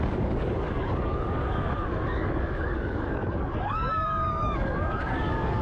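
Steady, loud rumbling travel noise of a moving vehicle. About three and a half seconds in, a brief high pitched sound rises and holds for about a second.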